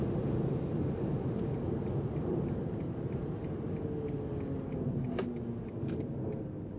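Inside the cabin of a BMW M8 Competition slowing down from motorway speed, with the gearbox dropping from eighth to sixth gear: steady tyre and wind noise with the twin-turbo V8's note falling in pitch, fading gradually as the speed drops. A single sharp click about five seconds in.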